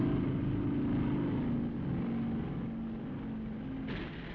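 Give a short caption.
An aircraft passing.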